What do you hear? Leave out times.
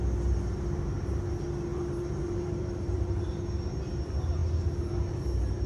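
Steady low city rumble, with a constant mid-pitched hum running over it.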